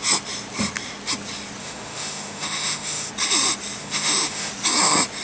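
A young baby breathing in quick, excited huffs and snorts with small grunting vocal sounds, a dozen or so short bursts, the loudest about four and a half seconds in.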